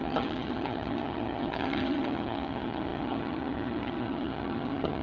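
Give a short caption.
Tracked excavator's diesel engine running steadily while it digs and loads a dump truck.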